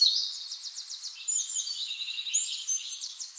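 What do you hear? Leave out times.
Songbirds singing.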